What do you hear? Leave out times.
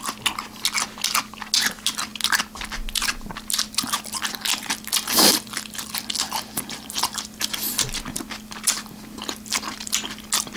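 Close-miked crunching and chewing of Kyochon Red Combo fried chicken.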